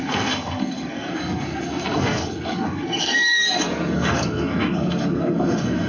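Crawler excavator running, with irregular clanks and knocks about two or three a second and a brief high squeal about three seconds in.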